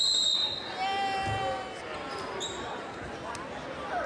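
Referee's whistle blown in one loud, sharp blast of about half a second, signalling the fall as the pinned wrestler is held down, then a second, shorter whistle about two and a half seconds later. Crowd shouting and voices fill the gym around it.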